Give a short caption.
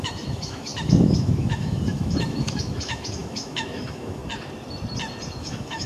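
Birds calling over open water in many short, quick notes repeated throughout, over a low rumble of wind on the microphone that swells a few times.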